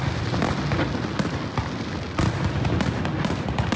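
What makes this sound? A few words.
fireworks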